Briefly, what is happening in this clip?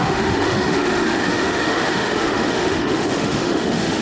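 Freight train of hopper wagons rolling past close by.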